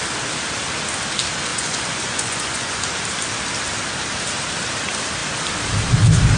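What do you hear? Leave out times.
Steady rain with scattered drips, and two low rumbles of thunder.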